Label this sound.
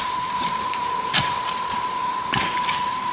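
knocks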